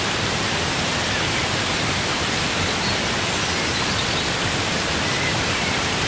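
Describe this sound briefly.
Waterfall rushing steadily, an even, unbroken roar of falling and cascading water.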